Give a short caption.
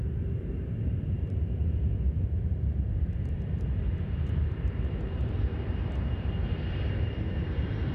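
C-17 Globemaster III taking off and climbing out on its four turbofan engines at takeoff thrust: a steady, loud, deep rumble with a jet hiss.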